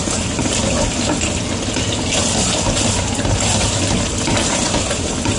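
Thick chicken rendang sizzling in its own separated oil in a pan while a wooden spatula stirs it, with scattered light scrapes and clicks of the spatula against the pan. The oil frying out of the reduced sauce is the sign that the rendang is nearly done.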